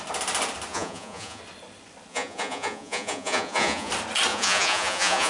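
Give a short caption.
Russian-made passenger elevator car slowing and coming to a stop at its floor.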